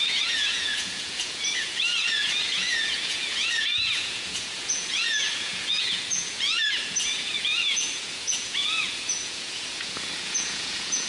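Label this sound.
bird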